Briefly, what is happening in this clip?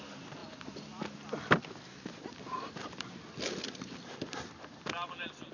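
Footballs being struck on a grass training pitch.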